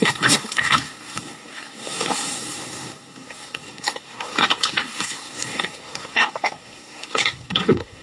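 Irregular clinks and knocks of a metal log hook on a pole biting into and levering freshly cut logs, with a short scraping rustle about one and a half to two and a half seconds in.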